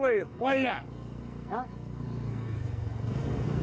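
A man's voice briefly, then the steady low rumble of a moving vehicle's engine and road noise, growing a little louder near the end.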